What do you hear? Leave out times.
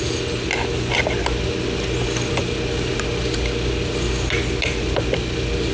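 A scattering of short metallic clicks and clinks from a 14 mm wrench tightening the nuts on the battery terminals, over a steady low hum.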